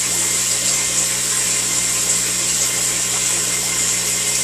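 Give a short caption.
Aquarium pump running steadily, a level low hum over a faint water hiss.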